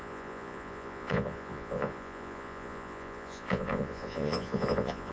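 Glassware knocking and clinking on a tabletop: one sharp clack about a second in, then a quick pair of clacks near four seconds followed by a cluster of smaller knocks and clinks.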